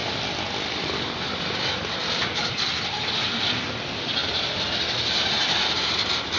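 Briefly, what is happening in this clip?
Empty freight gondola wagons of a bauxite train rolling past at steady speed: a continuous noise of steel wheels on rail with faint, irregular clicks.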